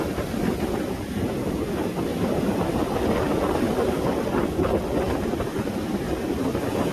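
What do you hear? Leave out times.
Rough sea waves breaking and washing around a swamped boat in rocky shallows, with strong wind buffeting the microphone: a continuous loud rushing that rises and falls with the surges.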